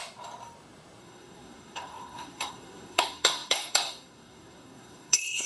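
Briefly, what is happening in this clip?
Metal hand tools clicking and clinking in short runs as the bolts of a Prius engine's transmission damper are undone.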